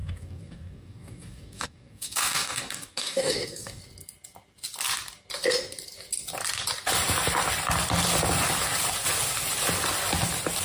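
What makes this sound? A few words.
plastic glove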